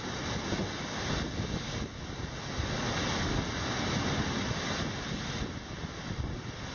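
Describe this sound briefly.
Heavy storm surf crashing and churning against a sea wall in a continuous roar that swells and eases as each wave breaks, with strong wind buffeting the microphone.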